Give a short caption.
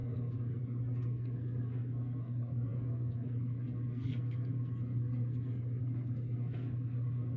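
Steady low machine hum at an even level, with a few faint ticks over it.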